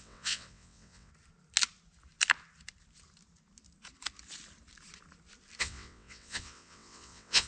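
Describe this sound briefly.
Wood being cut with a hand saw.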